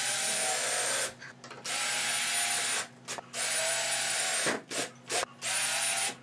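Cordless drill driving screws through cement board into the studs. The motor whines steadily in several runs of about a second each, stopping briefly between screws, with a few quick short blips late on.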